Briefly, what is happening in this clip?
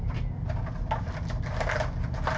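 Trading-card packs and cards being handled: irregular crinkling and rustling of pack wrappers and cardboard, with small clicks as the box is opened and the cards are sorted, over a steady low hum.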